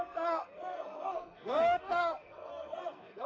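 A group of men chanting the slogan "Go home, Gota" in unison. Loud paired shouts come roughly every two seconds, with quieter chanting between them.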